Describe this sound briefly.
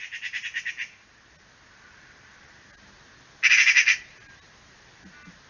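Eurasian magpie chattering.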